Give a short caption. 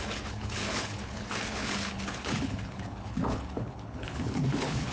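A cardboard box and its packing being handled and pulled apart to unpack a steel dip attachment: irregular crackling and rustling with several sharp knocks.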